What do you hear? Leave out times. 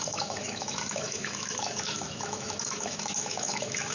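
Water from a homemade cement tabletop waterfall fountain trickling and splashing steadily down its leaf-shaped tiers into the basin, with many small drips.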